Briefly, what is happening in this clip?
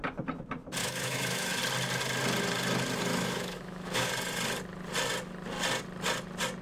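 Wood lathe turning a spindle while a hand-held turning chisel cuts into the spinning wood: a rough scraping hiss of shavings that breaks off each time the tool is lifted.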